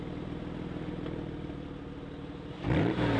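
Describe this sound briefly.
Porsche 996 Carrera flat-six engine through a Martelius cat-back exhaust.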